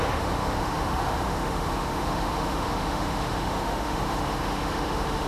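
Low, fluttering rumble of wind on the camera microphone under a faint steady hum, with a brief swish at the very start.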